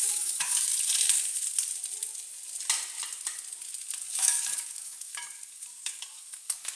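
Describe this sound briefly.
Food frying in hot oil.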